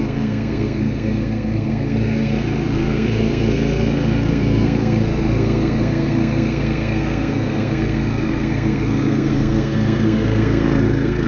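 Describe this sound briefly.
Riding lawn mower's engine running steadily while mowing, growing louder and softer as the mower moves across the lawn.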